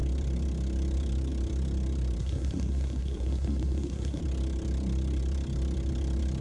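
Golden Horse 7 hp single-cylinder four-stroke engine driving an outrigger bangka at full speed, running steadily at high revs with its governor removed ("kapon"), over the rush of water and spray along the hull.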